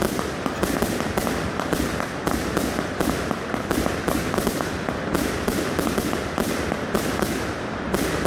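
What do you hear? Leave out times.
Consumer aerial fireworks firing in rapid succession.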